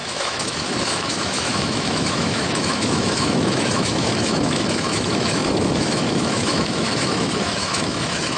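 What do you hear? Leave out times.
Bicycle rolling fast down a gravel trail: a steady rumble of wind on the microphone and tyres on gravel.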